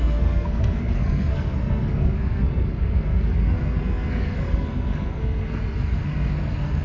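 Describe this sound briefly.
Steady low road and engine rumble of a car driving along, heard from inside the cabin.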